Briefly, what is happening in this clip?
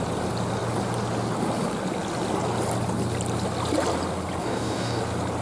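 Shallow seawater lapping softly over a stony shore, under a faint, steady low hum.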